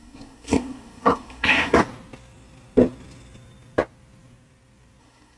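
Pool balls clicking and knocking as a shot is played: the cue tip striking the cue ball and balls hitting ball and cushion. Five sharp knocks come over about three seconds, the middle three the loudest.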